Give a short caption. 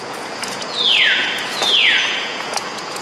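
A macaque's shrill cries.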